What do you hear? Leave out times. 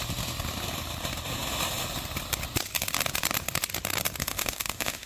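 Ground fountain fireworks spraying sparks.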